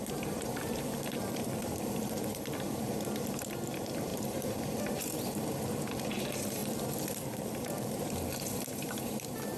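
Batter-coated thick fried tofu (atsuage) deep-frying in a pan of hot oil: a steady bubbling sizzle with scattered sharp pops and crackles.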